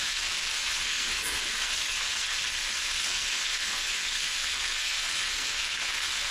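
Cubed steak browning in a hot skillet: a loud, steady sizzle. A brief tap comes about one and a half seconds in.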